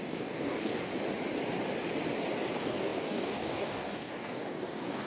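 Steady wash of water at a shoreline, an even rushing noise with no pauses.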